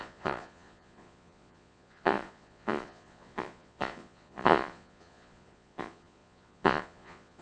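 Hands kneading raw ground beef mixed with egg and breadcrumbs in a metal bowl: a string of about nine short, irregular squishes.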